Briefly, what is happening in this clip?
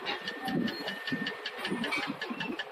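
An engine idling.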